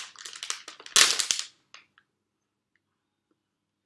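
Foil snack packet crinkling as it is pulled open, with a sharp pop a little over a second in as the seal tears apart.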